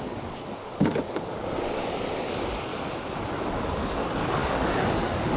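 Sea surf washing onto a beach, with wind on the microphone. A brief knock about a second in is the loudest sound, followed by a smaller one just after.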